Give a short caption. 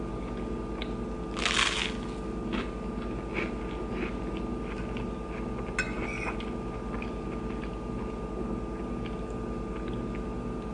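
Close-miked eating of toast and corned beef hash.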